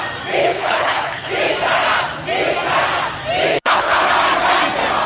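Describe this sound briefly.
A large crowd of protesters chanting political slogans in unison, in a steady rhythm.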